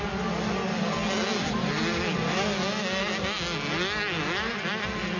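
Several 85cc two-stroke motocross bike engines revving, their overlapping pitches rising and falling.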